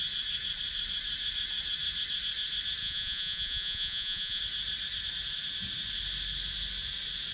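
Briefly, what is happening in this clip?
Cicadas singing in a steady, high-pitched chorus with a fast pulsing texture, unbroken throughout.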